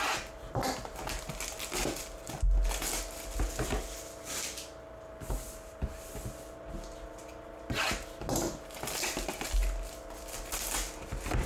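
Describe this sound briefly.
Trading card hobby box and foil packs being opened and handled by hand: irregular clicks, taps and crinkles of cardboard and wrappers, with a few heavier thumps on the table. A faint steady hum runs underneath.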